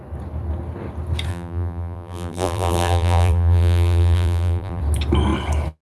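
A man chewing a mouthful of marinara meatball sandwich close to the microphone: soft, wet mouth sounds with a few small clicks. The sound cuts out abruptly just before the end.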